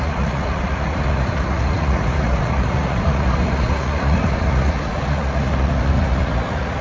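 Diesel engine of a heavy military cargo truck running as it drives slowly away, a steady low rumble.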